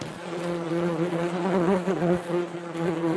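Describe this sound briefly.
Yellowjacket wasps buzzing in flight close by: a loud, low, wavering wing drone.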